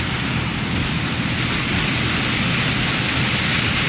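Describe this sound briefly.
Hurricane wind and heavy wind-driven rain, a steady rush of noise heard from inside a car.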